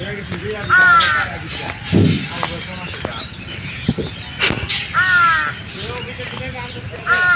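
A bird calls three times, each call arched and about half a second long, spaced a few seconds apart. A single sharp click comes just before the second call.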